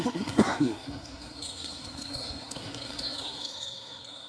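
Handball being bounced and thrown on a wooden sports-hall floor, with players' shoes squeaking: a cluster of quick thuds and short squeaks in the first second, then a quieter stretch of hall noise.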